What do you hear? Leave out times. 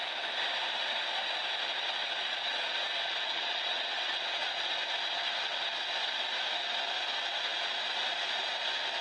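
Saito T2DR twin-cylinder model steam engine and its boiler running under steam: a steady, even hiss, with no separate exhaust beats standing out.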